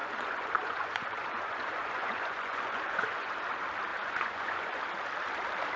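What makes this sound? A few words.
river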